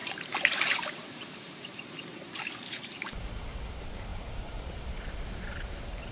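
Shallow pond water splashing around a pike as it is lowered back in by hand and released: two short bursts of splashing and trickling about a second apart. After that comes a steady low rumble with no distinct events.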